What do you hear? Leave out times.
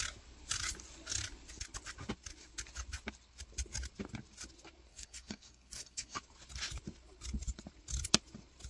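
Small paring knife peeling a raw potato by hand: a quick, irregular run of short, faint scraping and cutting sounds as the blade shaves off the skin.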